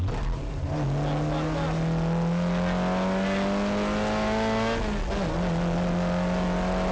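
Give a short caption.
Suzuki Jimny rally car's engine heard from inside the cabin, revving up through the gears.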